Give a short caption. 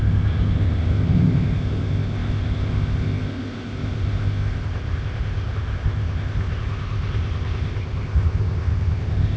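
BMW R1200GS Adventure's boxer-twin engine running on the move, a loud steady rumble whose pitch rises and falls with the throttle.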